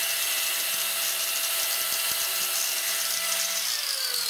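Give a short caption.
Angle grinder running at full speed on the steel air pipe.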